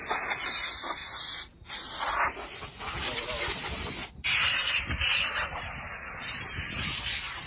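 Compressed-air blow gun hissing steadily as it blasts water out of a car's body crevices. The air cuts off briefly twice, then stops about seven and a half seconds in, with one short blast near the end.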